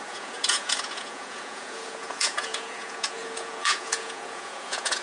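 Scattered light clicks and taps as fingers work a paper clip against an aluminium soda can, the sharpest about three and a half seconds in.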